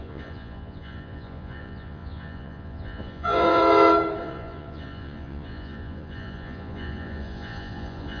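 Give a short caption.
NJ Transit push-pull train of MultiLevel coaches arriving.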